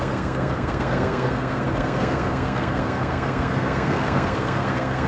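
Motorcycle engine running steadily at road speed, with wind rushing over the microphone.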